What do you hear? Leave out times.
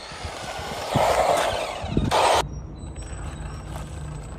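WLtoys 124010 RC car driving.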